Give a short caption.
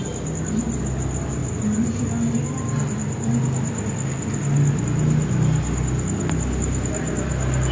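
Crickets trilling steadily at a high pitch in the night.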